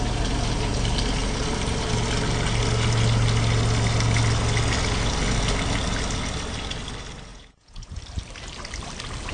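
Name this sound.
water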